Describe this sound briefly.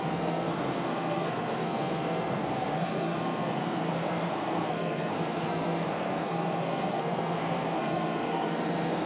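Steady cabin noise of a Boeing 747-400 in flight, heard from a window seat: its four GE CF6-80C2 turbofans running, mixed with rushing air and a low steady hum.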